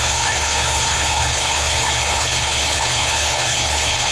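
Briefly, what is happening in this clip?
Linear actuator's electric motor and gearbox running steadily with a thin whine as it drives the coop door bracket up its slide rails.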